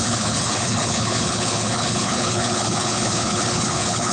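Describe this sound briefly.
Claas combine harvester running steadily while cutting and unloading grain through its auger: a dense, even machine drone with a steady hum.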